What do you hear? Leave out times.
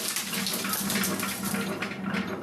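Cinema film projector running, its reel spinning: a rushing whir with dense rapid clicking over a steady low hum.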